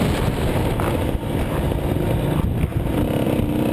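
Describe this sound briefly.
85cc two-stroke motocross bike ridden slowly at low revs, heard from the rider's helmet with heavy wind rumble on the microphone.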